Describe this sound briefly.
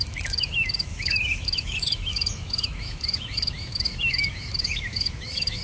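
Woodland birdsong: several birds chirping and singing in short rising and falling notes, with a high, rapidly repeated call running through it over a steady low rumble.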